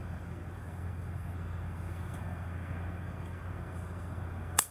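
A slingshot shot: a sharp snap as the shot is released, followed about a fifth of a second later by a sharp crack as the ammo strikes the wooden nickel target, over a steady low background hum.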